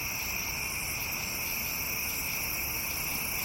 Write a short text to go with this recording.
Insects swarm the forests in the suburbs of Chicago.